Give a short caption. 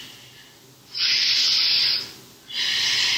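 A woman breathing slowly and audibly while holding a yoga pose.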